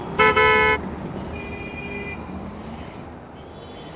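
Vehicle horn: one loud, flat toot about half a second long, then a fainter, higher horn toot shortly after.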